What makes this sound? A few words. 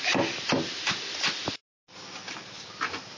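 knife chopping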